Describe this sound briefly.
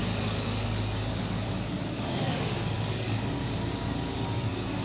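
Hitachi amphibious excavator's diesel engine running steadily as the machine swings its upper structure and moves its boom.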